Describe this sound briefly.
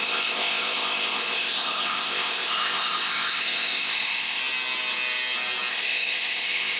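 Angle grinder with a cut-off wheel slicing slots into quarter-inch steel plate, a steady whining grind.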